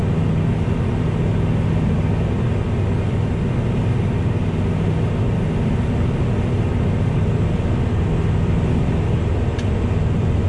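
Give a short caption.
Sling 4 light aircraft's Rotax 914 turbocharged flat-four engine and propeller droning steadily in cruise, heard from inside the cabin.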